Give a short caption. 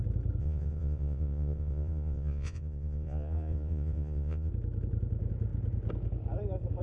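A side-by-side UTV engine idles with a steady low rumble.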